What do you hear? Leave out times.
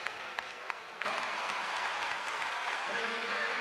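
Gymnasium crowd applauding and cheering a dunk, with voices shouting through the clapping.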